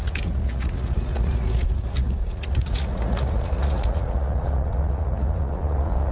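Four-engined jet aircraft's engines running at high power on the runway, a loud, steady, deep rumble.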